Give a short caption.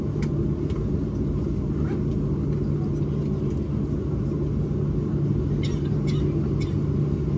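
Steady low rumble and hum of jet engines heard inside the passenger cabin of a Boeing 737 airliner, with a few faint clicks.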